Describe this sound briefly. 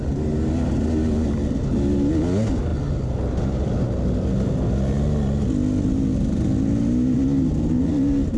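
Dirt bike engine being ridden on a trail.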